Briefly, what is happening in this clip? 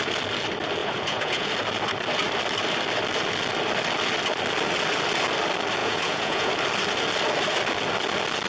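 Heard from inside a car driving through a tornado's outer winds: a loud, steady roar of wind and rain against the car, with scattered sharp hits on the body.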